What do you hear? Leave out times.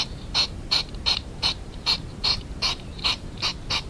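Hedgehogs chewing crunchy dry food at a feeding bowl.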